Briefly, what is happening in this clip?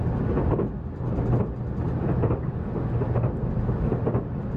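Interior running noise of a JR Kyushu 783 series electric train at speed: a steady low rumble broken by frequent clacks from the wheels on the rails.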